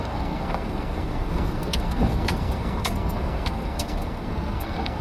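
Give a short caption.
Pickup truck driving on a gravel dirt road, heard from inside the cab: a steady rumble of engine and tyres.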